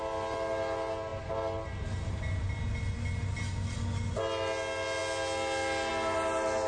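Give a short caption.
CSX freight train passing.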